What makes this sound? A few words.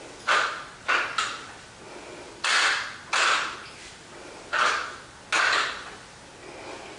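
breathing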